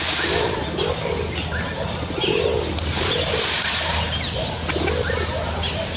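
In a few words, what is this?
peacock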